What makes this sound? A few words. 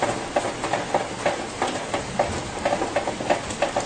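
rain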